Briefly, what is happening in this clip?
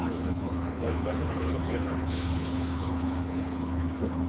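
Inside a city bus.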